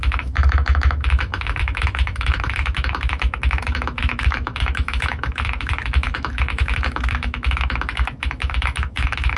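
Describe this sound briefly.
Fast, continuous typing on an Owlab Mr.Suit custom mechanical keyboard fitted with lubed TTC Holy Panda tactile switches and GMK Serenity ABS keycaps.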